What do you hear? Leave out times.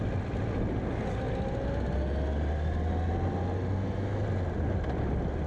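A 2001 Yamaha YZF-R1's 998 cc inline-four engine running while ridden, heard against a heavy wind rumble on the microphone.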